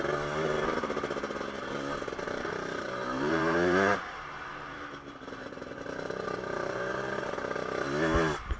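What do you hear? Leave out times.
Two-stroke single-cylinder engine of a 1988 Honda TRX250R ATV, newly fitted and on its first ride, running under way.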